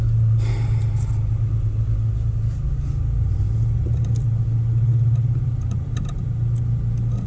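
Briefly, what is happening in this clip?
A steady, loud, low motor hum or rumble.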